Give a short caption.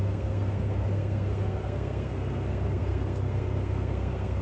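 Kintetsu Urban Liner Plus limited express train running at speed, heard inside the passenger cabin.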